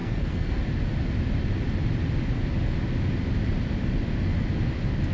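Steady low rumble inside the cabin of a Boeing 787-8 in flight on its descent to land, a mix of airflow and the GE GEnx engine beside the window seat.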